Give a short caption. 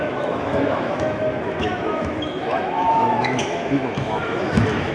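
A basketball being dribbled on a hardwood gym floor, repeated sharp bounces over a steady murmur of indistinct crowd chatter echoing in the hall.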